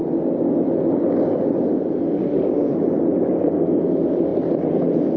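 Bass boat's outboard motor running steadily with the boat under way, with water and wind noise.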